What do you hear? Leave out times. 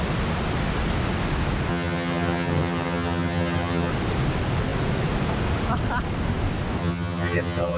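Loud, steady rush of a mountain stream swollen with snowmelt, pouring down a waterfall over rock slabs close to the microphone.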